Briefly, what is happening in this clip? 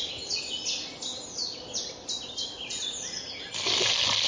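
Balia fish pieces frying in hot oil in a metal kadai, with a metal spatula scraping and clinking against the pan as the pieces are turned and lifted out.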